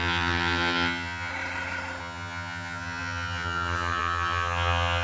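Tofaş Doğan SLX engine held at high revs in a burnout, its rear tyre spinning and squealing on the road surface. The sound dips a little about half a second in, then builds steadily.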